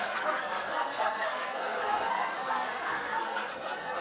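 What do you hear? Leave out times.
Many voices laughing and chattering at once, holding at an even level, with no single voice standing out.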